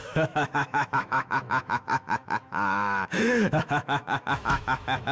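A witch's cackling laughter: a fast run of short 'ha' pulses, about five a second, broken about three and a half seconds in by a long cry that rises and falls in pitch.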